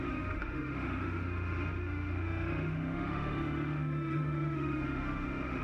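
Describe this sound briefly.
KTM 1190 Adventure S's V-twin engine heard from on board the moving motorcycle, revs repeatedly climbing and falling with sudden drops in pitch several times, over steady wind noise.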